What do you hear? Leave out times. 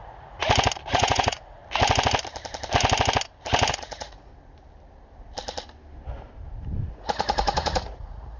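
Airsoft electric gun (AEG) firing seven short full-auto bursts, each a rapid string of shots.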